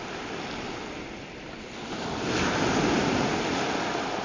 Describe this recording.
The sea, beginning to reach the low tide, on the big Kora karola beach.